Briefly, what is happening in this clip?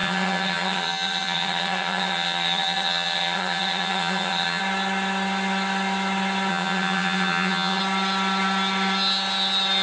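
Spindle motor of a homemade manual copy router running steadily with a whine, its small bit cutting into the workpiece.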